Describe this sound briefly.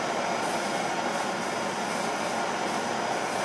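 Gas torch burning with a steady hissing rush of flame while it heats a fluxed filler piece held in locking pliers, ready for tinning with silver solder.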